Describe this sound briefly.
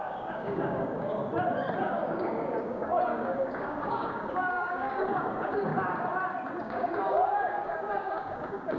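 Overlapping voices of players and spectators echoing in a gymnasium during live basketball play, with a basketball bouncing on the hardwood floor and a few sharp knocks.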